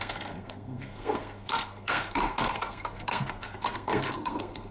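A screwdriver prying and bending the metal top cover off a bare hard drive: a quick run of metallic clicks, clanks and scrapes, busiest in the middle.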